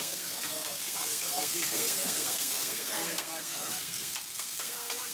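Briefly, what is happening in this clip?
Ground meat for sloppy joes sizzling in a hot pan while a spatula scrapes and pushes it around, a steady frying hiss with many short sharp scrapes.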